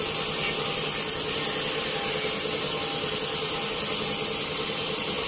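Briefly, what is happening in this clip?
Band sawmill running and sawing through a freshly felled, wet teak log: a loud, steady, mostly high-pitched rushing saw noise.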